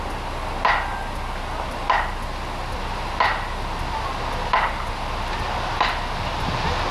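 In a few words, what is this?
wood chopping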